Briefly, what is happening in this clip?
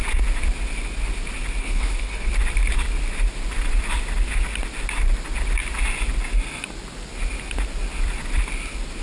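Mountain bike rolling down a dirt singletrack, heard through a bike-mounted action camera: a steady low, jittery rumble of the tyres on the bumpy trail shaking the camera, with occasional sharp knocks and rattles as it hits roots and rocks.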